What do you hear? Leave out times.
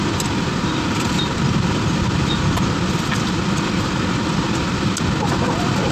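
Paper and craft tools being handled.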